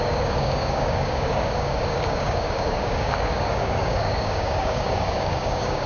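Steady rushing noise with a low, uneven rumble, the sound of a body-worn action camera's microphone being carried along as the wearer walks across grass; a faint steady high whine sits underneath.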